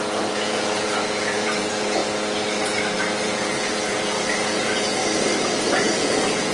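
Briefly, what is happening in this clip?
Reef aquarium's water circulation: a steady rush and trickle of moving water with small splashes, over a constant electrical hum from the tank's pumps.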